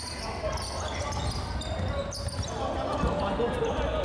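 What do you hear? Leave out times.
Basketball game on a hardwood court in a large gym: the ball being dribbled and bounced, with sneakers squeaking as players run and cut.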